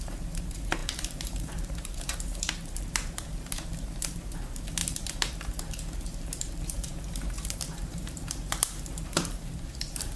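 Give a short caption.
Wood fire burning in a fireplace: irregular crackles and sharp pops of burning logs over a steady low rumble, with a few louder pops along the way.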